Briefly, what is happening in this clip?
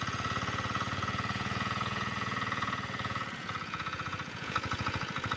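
Small hopper-cooled single-cylinder diesel engine running with a steady, rapid knock of its firing strokes, driving a water pump on a tube well.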